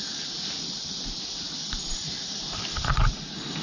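Steady high-pitched rainforest insect chorus with a thin whining tone. About three seconds in there is a loud, brief rustling crackle.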